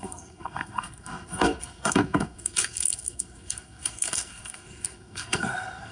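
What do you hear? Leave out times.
Knife trimming the skin off a beaver tail on a plastic cutting board: irregular scrapes and tearing with sharp taps of the blade on the board.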